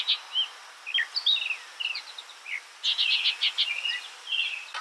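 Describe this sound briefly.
A songbird singing in short phrases of rapid repeated notes and trills, with brief pauses between the phrases.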